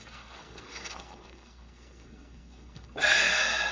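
A person breathing softly, then a loud, sharp breath out about three seconds in that lasts about a second, as he pulls a resistance band overhead into a stretch.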